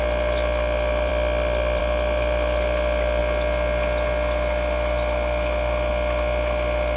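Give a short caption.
Aquarium filter running: a steady motor hum with water trickling and splashing.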